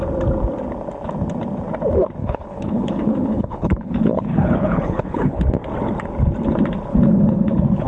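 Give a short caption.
Muffled underwater noise picked up by a submerged camera.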